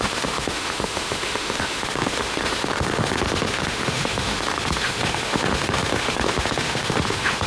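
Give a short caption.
Heavy rain falling steadily, with many close drops heard as sharp ticks.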